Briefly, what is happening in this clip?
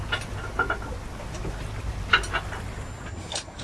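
Open-sea ambience: a steady low rumble of wind and water with scattered light creaks and clicks.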